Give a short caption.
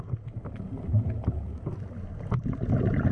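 Scuba diver breathing through a regulator, heard underwater: long bubbling rumbles of exhaled air alternating with shorter, thinner hissing inhalations, repeating in a steady cycle of several breaths.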